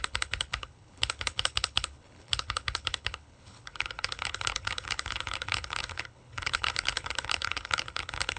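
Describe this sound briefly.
Typing on a mechanical keyboard fitted with Akko Sakura linear switches.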